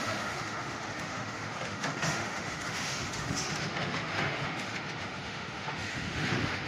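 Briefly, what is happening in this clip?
A concrete mixer running steadily, with workers' voices over it.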